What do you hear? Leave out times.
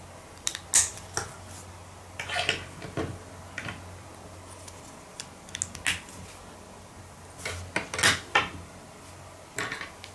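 Plastic K'nex rods and connectors clicking as they are snapped together and set down on a wooden tabletop: irregular small clicks with a few sharper snaps scattered through.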